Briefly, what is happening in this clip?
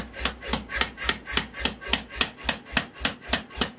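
Power hammer pounding a red-hot steel blade.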